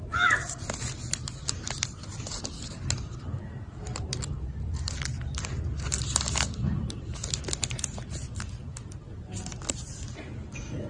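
Plastic chocolate bar wrapper crinkling and crackling in the hands as it is held and turned over, a scatter of sharp crackles.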